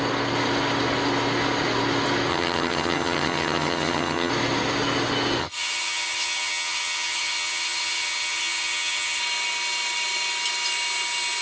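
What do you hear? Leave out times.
Metal lathe running, turning down a steel shaft with the cutting tool.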